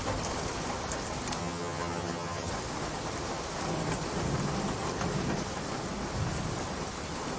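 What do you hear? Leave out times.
Steady rain falling and pattering.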